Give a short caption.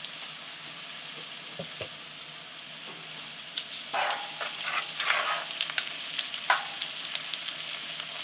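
Diced onions sizzling softly in lard in a cast-iron Dutch oven as they sweat.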